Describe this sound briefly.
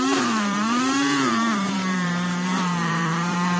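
Gas string trimmer engine running while cutting tall, thick grass, its pitch rising and falling continually as the throttle is worked and the line bogs in the growth.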